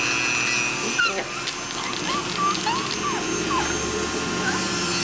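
Corded rotary nail grinder running against a small dog's toenails, a steady high whine that stops about one and a half seconds in. A few short, high squeaky sounds follow.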